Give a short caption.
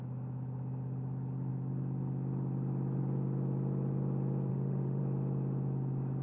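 Pickup truck's engine and road noise heard from inside the cab while driving.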